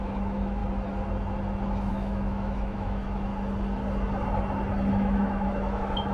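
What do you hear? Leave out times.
Jabodebek LRT train running along its track, heard from inside the front car: a steady low rumble with a constant hum.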